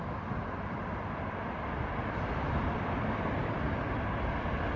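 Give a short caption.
Road traffic passing: cars driving by on the road.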